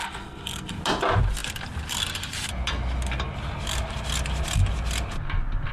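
Hand ratchet clicking in rapid runs as the wheel hub's mounting bolts are run in from behind a Jeep Wrangler JK steering knuckle, with a sharp metal clank about half a second in.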